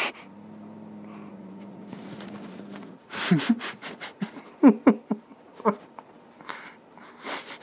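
A person sniffing loudly and rapidly at a cat's fur with nose and microphone pressed into it: a quick run of sniffs at the start and another from about six and a half seconds in. In between, a low steady hum, then a few short pitched sounds.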